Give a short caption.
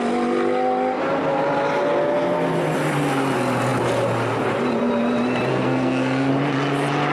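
Nissan GT-R Nismo GT3's twin-turbo V6 race engine under hard acceleration. Its pitch climbs and drops back at each upshift, several times over.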